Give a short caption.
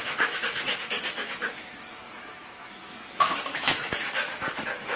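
Siberian husky panting rapidly and rhythmically with its mouth open.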